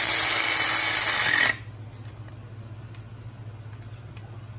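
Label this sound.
electric ratchet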